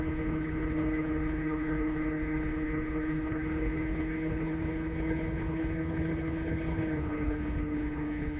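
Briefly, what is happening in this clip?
The brushless motor and pusher propeller of a TBS Caipirinha flying wing, heard from its onboard camera as a loud, steady, high drone over low wind noise.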